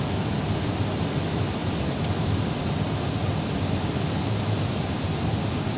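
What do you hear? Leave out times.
Steady cabin noise inside an Airbus airliner in flight: an even, deep rush of airflow and engines heard from a window seat during the approach descent.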